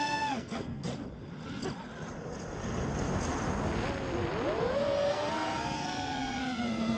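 Spedix Black Knight 210 race quadcopter's brushless motors and propellers whining, recorded from the onboard camera. The throttle is chopped about half a second in, leaving a rushing of wind over the camera as the quad flips and dives. Throttle comes back a couple of seconds later with a rising whine, then dips briefly near the end.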